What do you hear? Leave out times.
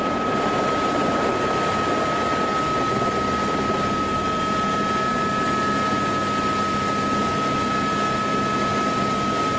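Helicopter heard from inside the cabin as it comes in to land: a loud, steady drone of rotor and engine with a constant high whine over it.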